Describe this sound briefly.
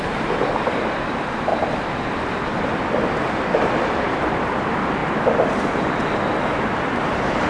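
Steady traffic noise from the elevated highway overhead, Florida State Road 112: an even, continuous rumble with no distinct events.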